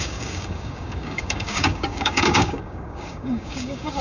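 Rustling and knocking as a foil-backed bubble insulation mat and a bed board are lifted and folded back, with a cluster of louder clatters about two and a half seconds in.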